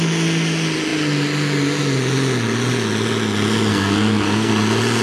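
Pulling tractor's diesel engine at full throttle under the load of the weight sled, its pitch sagging about a second in and again around three seconds as the sled drags it down, then picking up slightly near the end.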